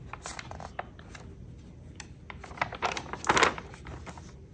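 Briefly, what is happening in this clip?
Paper rustling and soft scratches as a child's hands rub and shift on the pages of a large picture book.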